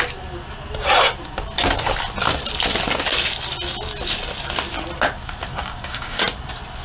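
Hands tearing open a shrink-wrapped Futera World Football trading-card box: plastic wrap and paper rustling and tearing, with a few sharp clicks, the two loudest about five and six and a half seconds in.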